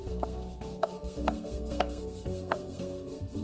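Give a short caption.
Food being prepared by hand.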